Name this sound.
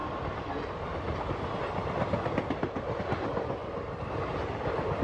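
passenger train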